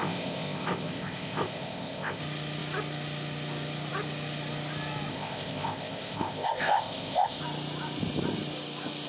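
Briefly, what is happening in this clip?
Dog barking repeatedly in short, evenly spaced barks.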